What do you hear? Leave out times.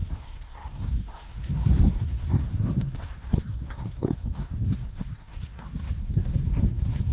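Low wind rumble on the microphone.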